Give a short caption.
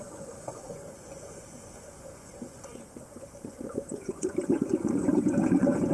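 Scuba diver's exhaled bubbles rushing and burbling from the regulator, heard underwater.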